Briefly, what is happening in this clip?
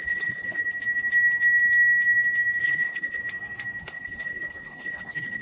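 A Balinese priest's brass hand bell (genta) rung continuously: the clapper strikes rapidly over a steady ringing tone.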